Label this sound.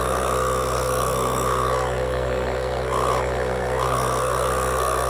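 air compressor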